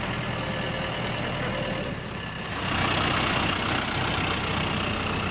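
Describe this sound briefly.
John Deere cab tractor's diesel engine running steadily as the tractor rolls in.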